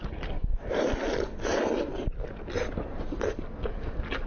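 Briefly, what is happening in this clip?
Close-miked eating: biting and chewing skewered seafood, with wet mouth clicks throughout and several louder wet bursts.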